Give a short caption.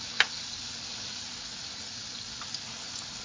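Batter-coated potato vadas deep-frying in hot oil in a kadhai.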